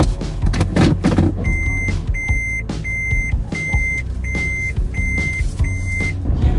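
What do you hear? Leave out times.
Inside a car with the engine idling: a few clicks and knocks.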